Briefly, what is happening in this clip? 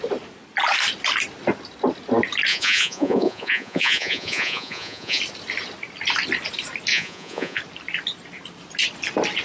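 Bare feet treading grapes in a plastic tub.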